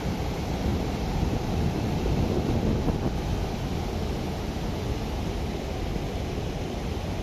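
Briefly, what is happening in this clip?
Water spilling over a low concrete river weir, a steady deep rushing.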